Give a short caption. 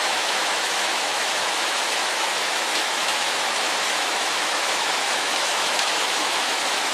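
Heavy rain coming down steadily on a porch roof and the yard around it, an even hiss that holds at the same level throughout.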